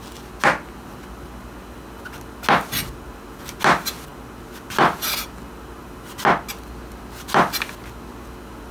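Chef's knife slicing button mushrooms on a plastic cutting board: six separate sharp knocks of the blade against the board, one to two seconds apart, several followed by a softer brush as the slices fall over.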